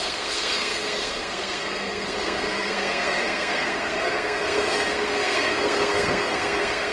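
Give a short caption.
Jet engines of a Frontier Airbus A320-family airliner running as it moves along the airfield: a steady rush with a held hum and a faint whine, growing gradually louder.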